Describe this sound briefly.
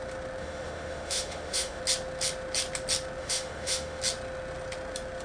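Hand screwdriver turning a small screw into a tight hole in a metal bracket, the screw cutting its own threads.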